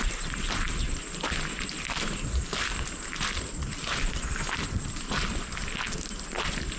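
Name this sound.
footsteps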